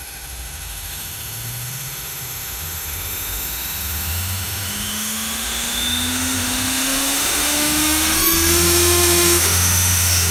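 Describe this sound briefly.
Electric RC helicopter spooling up.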